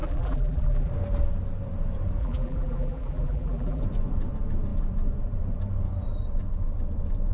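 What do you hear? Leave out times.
Steady low rumble of a moving bus: engine and road noise.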